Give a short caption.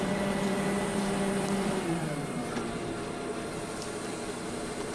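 Diesel engine of heavy construction plant running at a steady speed.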